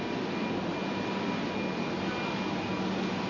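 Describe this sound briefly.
Steady ambience of a busy seafood market.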